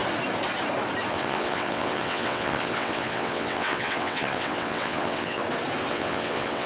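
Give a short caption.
Cab noise of the 2-6-0 steam locomotive "Norwegian" under way: a steady clatter of the wheels over the rails mixed with hissing steam.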